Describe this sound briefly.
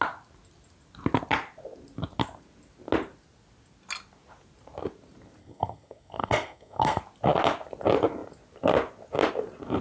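A person biting and chewing pieces of a white confection.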